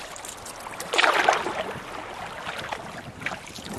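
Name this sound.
canoe paddle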